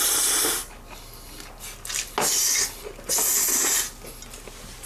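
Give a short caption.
Cold spicy mixed noodles (bibim-myeon) being slurped with chopsticks.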